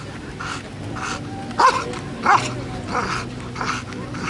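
Belgian Malinois barking steadily at the helper in a bite sleeve, about one sharp bark every half second or so, with the two loudest barks near the two-second mark. It is the hold-and-bark of protection work: the dog guards the still-standing helper and barks rather than bites.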